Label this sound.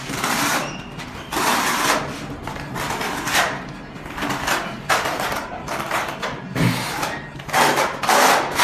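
trowel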